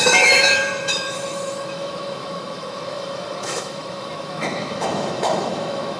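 Steel slitter knives and spacer rings being handled on a slitting machine's arbor shaft. A ringing metallic clang near the start dies away over about a second, then a few lighter metal knocks follow over a steady hum.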